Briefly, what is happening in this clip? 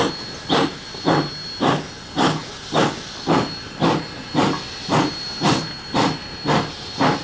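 Rio Grande Southern #20, a narrow-gauge 4-6-0 steam locomotive, working a freight train.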